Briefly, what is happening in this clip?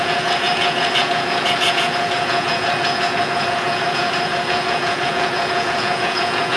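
Metal lathe running, its spindle spinning a 4-inch ductile iron bar, with a steady whine from the drive.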